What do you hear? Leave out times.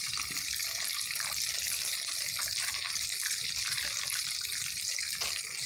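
Bluefish pieces shallow-frying in a pot of hot oil: a dense, steady sizzle full of small crackles.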